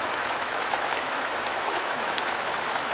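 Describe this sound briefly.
Steady rain falling.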